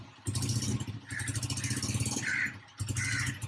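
Motorcycle engine running steadily, with its level dipping briefly twice.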